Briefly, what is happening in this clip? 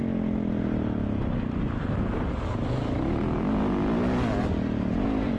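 Dirt bike engine being ridden hard off-road, revving up and down over and over.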